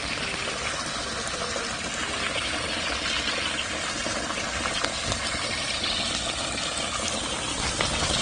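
A steady stream of water running into a large plastic basin of wild chives (dallae) to rinse them: an even, unbroken rushing of water.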